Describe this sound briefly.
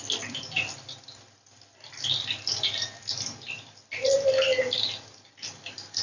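Batter-coated paneer pieces sizzling as they deep-fry in hot oil in a frying pan, the sizzle coming in repeated bursts with short silent gaps between them as more pieces are dropped in one by one.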